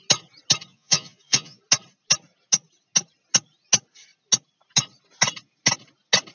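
Steady hammering: a regular run of sharp strikes, a little over two a second, each the same loudness.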